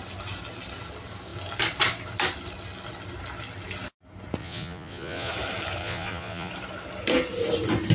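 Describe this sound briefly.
Ladle knocking and scraping against a stainless steel pot of boiling macaroni soup as it is stirred, in irregular clusters of clanks over a steady background hiss.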